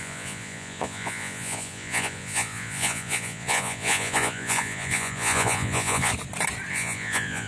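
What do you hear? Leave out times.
Mason's steel trowel scraping and clinking against bricks and wet mortar as mortar is scooped and spread along the top of a brick course. The scrapes and taps come irregularly.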